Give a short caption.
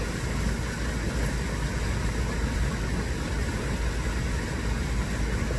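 Steady rush of water from a small garden pond waterfall spilling over rocks into the pond.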